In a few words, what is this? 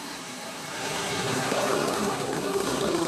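outboard motor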